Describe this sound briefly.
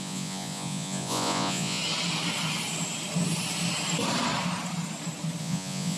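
A 76 mm tube chain conveyor running with a steady mechanical hum and a thin high whine, as its disc chain is drawn through the steel tubes and round the corner sprocket wheels.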